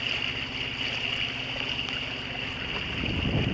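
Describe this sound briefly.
Old Yanmar inboard diesel of a sailboat running steadily, the boat motoring with water rushing past the hull.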